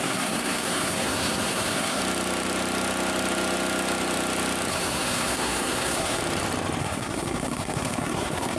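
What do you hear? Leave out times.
Hud-Son portable band sawmill sawing a pine board: its engine running under load with the steady hiss of the band blade in the wood.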